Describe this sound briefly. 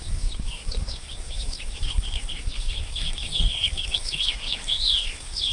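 A songbird singing four phrases of rapid, jumbled notes, the last one the longest, over the low rumble and irregular thumps of wind buffeting the microphone.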